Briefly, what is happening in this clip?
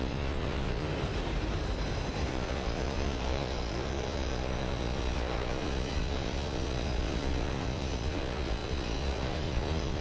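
CSX freight train of autorack cars rolling past: a steady rumble of steel wheels on rail, with a faint high-pitched wheel squeal over it.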